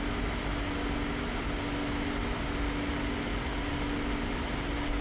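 Soldering fume extractor fan running: a steady hiss with a constant low hum.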